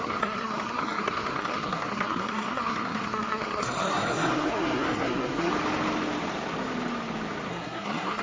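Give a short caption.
Small DC gear motors of a homemade model tractor and its rotary tiller whirring steadily, the pitch dipping and rising again and again as the load changes. A few brief sharp clicks are scattered through it.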